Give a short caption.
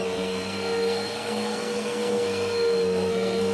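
Bissell Helix upright vacuum cleaner running steadily as it is pushed over carpet, its motor giving a constant, even hum.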